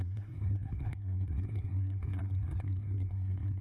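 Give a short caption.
Steady, loud low rumble of wind buffeting and road vibration picked up by a seat-post-mounted GoPro Hero 2 on a moving bicycle.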